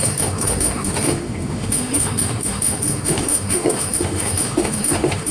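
Paneer being grated by hand on a metal grater: a quick, regular rasping, one short scrape after another, about three or four strokes a second.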